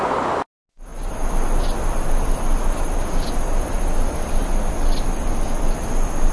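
A steady rushing noise cuts off about half a second in. After a brief silence, crickets trill steadily and high-pitched over a low rumble, with a faint tick about every second and a half.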